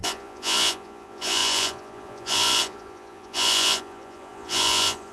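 Electric sewing machine stitching a fabric piping strip closed around a cord, run in short spurts about once a second, the motor speeding up and slowing within each spurt, with a steady hum between spurts.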